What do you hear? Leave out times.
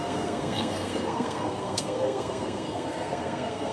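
Shopping-centre hall ambience: a steady even hum with a thin high whine running through it, and a faint murmur of distant activity. There are two dull thumps.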